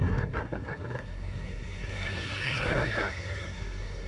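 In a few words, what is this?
ATV engine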